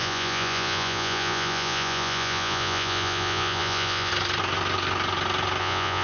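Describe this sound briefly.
Mahindra Yuvo 475 DI tractor's 42 hp diesel engine idling steadily.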